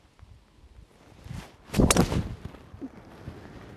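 Golf driver swung at about 104 mph clubhead speed: a brief rising swish of the downswing about one and a half seconds in, then the sharp crack of the clubhead striking the ball about two seconds in.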